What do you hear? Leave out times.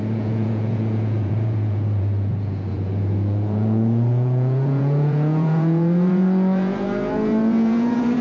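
Honda K24 four-cylinder engine heard from inside the car's stripped cabin.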